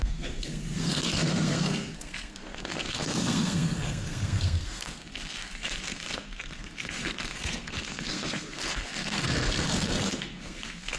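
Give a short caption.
Blue painter's tape being peeled off a painted aluminium boat hull: a run of tearing strips and crinkling as the used tape is scrunched up in the hand.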